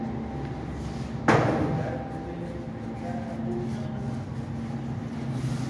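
Steady machine hum in a bakery, with one sharp knock of a hard object about one and a half seconds in.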